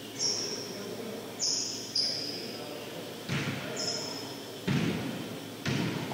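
Basketball bouncing on a hardwood gym floor, three thuds about a second apart starting about three and a half seconds in, with sneakers squeaking sharply on the court about six times.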